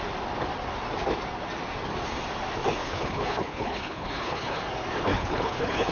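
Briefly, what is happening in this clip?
Norfolk & Western 611, a class J 4-8-4 steam locomotive, working along with regular exhaust beats under steady ringing tones.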